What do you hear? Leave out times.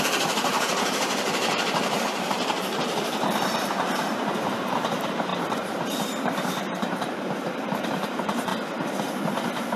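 Steam locomotive 60163 Tornado, an LNER Peppercorn A1 Pacific.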